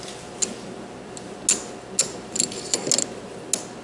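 Clay poker chips clicking against each other in a handful of sharp, irregular clicks as chips are picked up and counted out for a bet.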